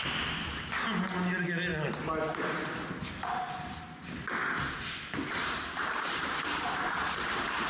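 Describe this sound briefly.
Table tennis rallies: the ball clicking off the bats and bouncing on the JOOLA table in quick back-and-forth runs, with short pauses between points.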